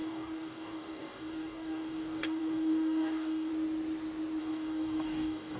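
A steady hum at a single low pitch, with a couple of light clicks as the paper pad is handled, about two and a half seconds in and again near the end.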